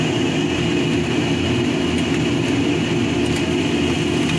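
A steady low mechanical hum, with a few faint light ticks about halfway through and near the end.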